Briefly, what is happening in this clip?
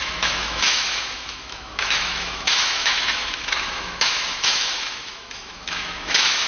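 A long wooden staff swung in fast, hard strokes, giving a dozen or so sharp cracks at uneven intervals, each ringing briefly in the room.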